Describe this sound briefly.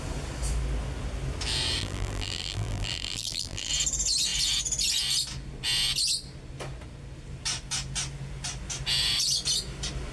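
Long-tailed shrike (cendet) calling in short repeated notes. The notes come in scattered groups.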